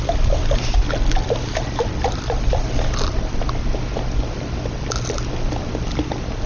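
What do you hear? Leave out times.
Diet Coke glugging out of an upturned two-litre plastic bottle as it is poured into a pitcher.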